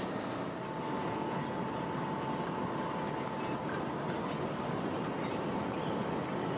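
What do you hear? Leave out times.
Potato sample washing and weighing machine running: a steady mechanical rattle of potatoes tumbling over its steel-rod conveyor.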